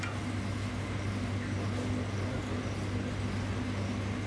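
A steady low mechanical hum with a hiss over it, while cheese and cream bubble in a pan on a gas flame and a silicone spatula stirs them; a faint tick shortly after the start.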